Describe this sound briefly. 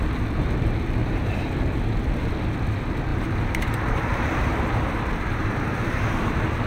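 Wind rumbling over the microphone of a camera on a moving bicycle.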